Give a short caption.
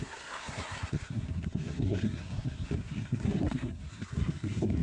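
Wind buffeting the microphone in irregular gusts while riding a bicycle.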